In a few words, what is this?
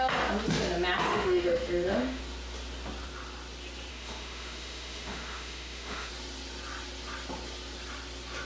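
voice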